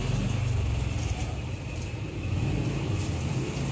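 A steady low rumble of a running motor vehicle engine, swelling and easing slightly.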